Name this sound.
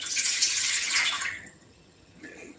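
pouring water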